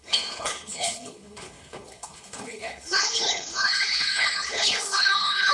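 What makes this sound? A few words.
child voice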